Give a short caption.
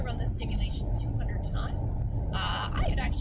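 A person's voice talking over a loud, steady low rumble that fills the lower range throughout.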